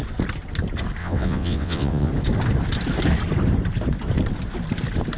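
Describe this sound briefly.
Wind buffeting the microphone with a heavy low rumble, over the wash of the sea, with many scattered sharp taps and knocks on the boat's deck.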